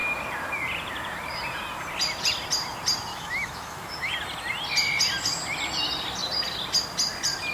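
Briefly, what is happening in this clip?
Small birds singing and chirping: a fast, high, ticking trill repeats several times, with short rising and falling chirps in between. Under them runs a steady rushing hiss that swells and fades.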